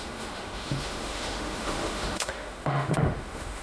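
A velour drawstring bag rustling as it is pulled off a porcelain whisky flagon. There is a sharp knock about two and a half seconds in, followed by a louder low clunk just after three seconds.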